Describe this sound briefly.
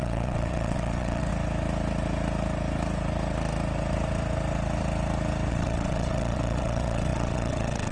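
Engine of a Cub Cadet CC760 ES self-propelled walk-behind mower running steadily while the mower drives across concrete.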